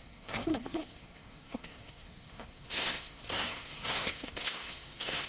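Dry twigs crackling and snapping as a bundle of them is handled. From a little past halfway, the bundle brushes over dry dirt ground in repeated strokes, somewhat under two a second, like a makeshift twig broom sweeping.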